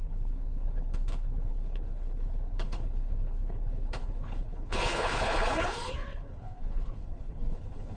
Żabikowska, Luboń, poland - working on the doors
two men working on the door in the train.
2 x dpa 6060 mics.
województwo wielkopolskie, Polska, 29 June 2022